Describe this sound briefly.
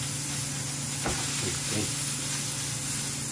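Meat sizzling in a frying pan: a steady frying hiss over a low steady hum.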